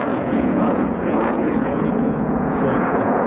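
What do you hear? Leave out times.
Steady, loud jet noise of a Swiss Air Force F/A-18 Hornet flying past.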